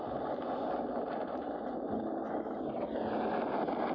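Steady wind and road noise of a motorcycle ride at speed, with the engine running underneath.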